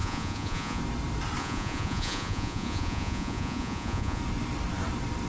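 Steady low room rumble and hiss with a faint hum, no note sounded: the instrument is not struck. A faint brief rustle comes about one and a half seconds in.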